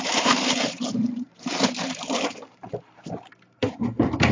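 Plastic bag around a football helmet crinkling and its cardboard box scraping as they are handled: two long rustles, then a run of quick crackles near the end.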